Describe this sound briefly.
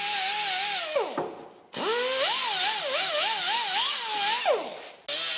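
Air die grinder with an abrasive pad whining as it cleans rust out of the wheel-bearing bore of a steering knuckle, its pitch wavering as it is pressed against the metal.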